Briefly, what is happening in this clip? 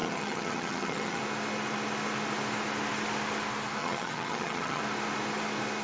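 Bucket truck's engine running steadily to power the boom hydraulics: a constant mechanical hum with a steady droning tone.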